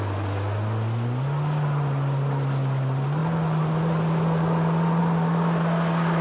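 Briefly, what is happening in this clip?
2017 Kawasaki SX-R 1500 stand-up jet ski's four-cylinder four-stroke engine running under way, with water rushing past the hull. The revs hold high.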